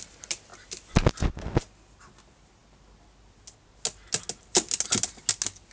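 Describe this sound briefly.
A Congo African grey parrot tapping and pecking its beak against a window sill and frame: runs of sharp, rapid clicks with short pauses between.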